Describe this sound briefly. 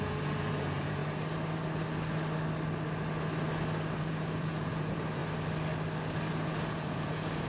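Excavator's diesel engine running with a steady low hum.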